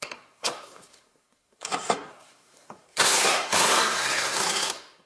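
Ratchet wrench undoing an engine-mounting bolt: a few separate clicks, then loud rapid ratcheting for about two seconds from a little past halfway as the loosened bolt is run out, starting again just before the end.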